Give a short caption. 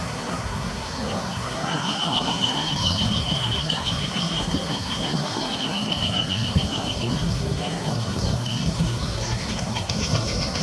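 Wetland bird ambience: many short, high bird chirps and calls scattered throughout.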